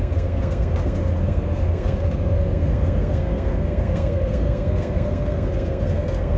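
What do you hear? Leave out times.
A train running at speed, heard from inside the driver's cab: a steady low rumble with a constant hum over it.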